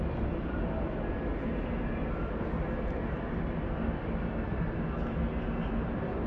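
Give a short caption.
Steady background din of a large crowded exhibition tent: a constant roar with a low hum and faint crowd chatter mixed in.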